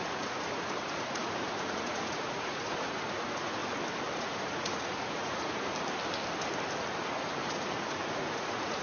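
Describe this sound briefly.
Steady rain striking window glass: an even wash of rainfall with many small, sharp clicks of single drops hitting the pane.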